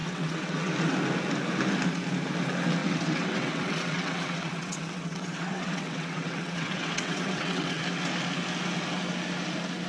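Electric model train running around an oval of track: a steady motor hum under the rolling hiss of the wheels on the rails, with a couple of faint clicks.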